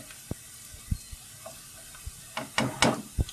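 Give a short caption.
A metal wire skimmer scraping and clinking irregularly against a nonstick wok as onion slices are stirred and lifted out of hot oil, over a faint steady sizzle of frying.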